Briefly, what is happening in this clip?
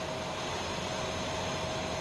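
Aero L-29 Delfin jet trainer's single turbojet engine running steadily, heard from inside the cockpit together with rushing airflow, a constant whine running through it.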